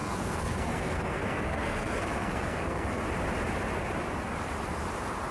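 Wind blowing in a snowy forest: a steady whooshing noise that swells about a second in and then eases off.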